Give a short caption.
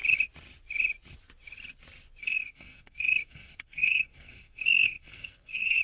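Hazel bow drill spindle squeaking against its hearth board with each stroke of the bow.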